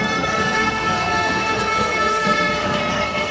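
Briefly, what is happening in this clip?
Basketball arena during a stoppage: crowd voices and a basketball bouncing on the hardwood court, echoing in the hall.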